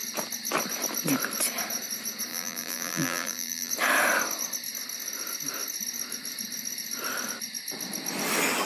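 Crickets chirping in a steady, high, pulsing trill, with a short breathy rush about three and a half seconds in and a few faint low sounds.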